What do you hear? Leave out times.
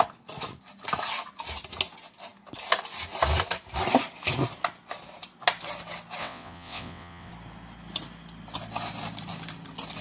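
Handling noise from hands moving a clear plastic sheet and a paper note: many irregular clicks, taps and rustles.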